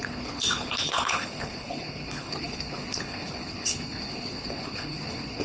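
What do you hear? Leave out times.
Steady high-pitched chirring of crickets.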